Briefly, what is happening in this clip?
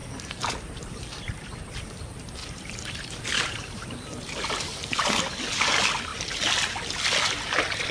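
Pond water splashing and sloshing in several bursts as bait is thrown in and hands work in the shallows.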